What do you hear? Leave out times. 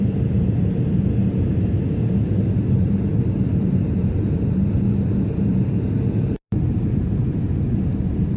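Steady in-flight cabin noise of a Boeing 787 airliner.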